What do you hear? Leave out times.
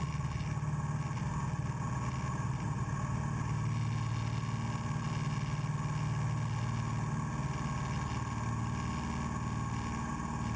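Single-engine Cessna's piston engine and propeller running steadily at takeoff power, heard from inside the cockpit, through the takeoff roll on grass and the climb-out.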